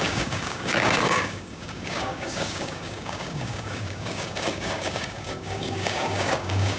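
Rustling, scraping handling sounds of a painted canvas being turned on a cake spinner, with scattered small clicks and one louder scrape about a second in. A faint low hum comes in during the second half.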